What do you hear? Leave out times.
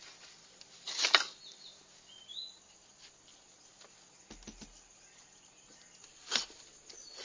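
Hand work with mud plaster and broken terracotta tile pieces: scattered clicks, short clattering runs and scraping, busiest a little past the two-thirds mark, over a steady high-pitched insect drone.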